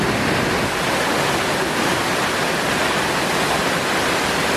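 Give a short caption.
Small waterfall pouring over stepped stone ledges and rushing down a rocky channel: a loud, steady rush of white water.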